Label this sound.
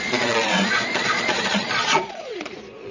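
angle grinder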